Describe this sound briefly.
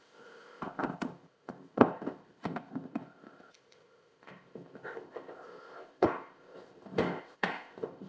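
Small screws and a Phillips screwdriver worked against a replacement carry handle on a plastic kayak hull.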